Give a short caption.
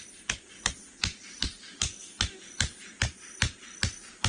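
A hammer driving a stake into the ground.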